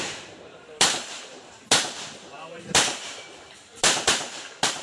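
A string of handgun shots fired roughly a second apart, with two in quick succession about two-thirds of the way through, each crack trailing off briefly.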